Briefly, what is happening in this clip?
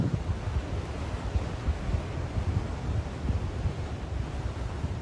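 Sea surf washing against a rocky coastal cliff, a steady rushing noise, with wind gusting on the microphone as an uneven low rumble.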